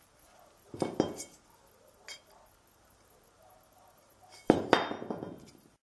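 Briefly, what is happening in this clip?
Steel parts knocking and clinking as they are handled: a square steel tube and a large bolt.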